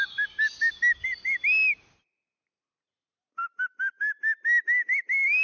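A man whistling an imitation of the crested hawk eagle's call: two runs of short, shrill notes, each climbing step by step and ending in a longer note, with a pause between the runs.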